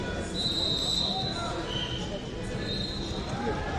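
Hubbub of many voices in a large sports hall, with three brief high-pitched tones standing out: one about half a second in, a lower one about two seconds in, and another near the end.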